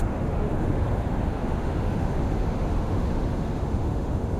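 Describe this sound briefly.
Steady, uneven low rumble of wind buffeting the microphone over the roar of the surf.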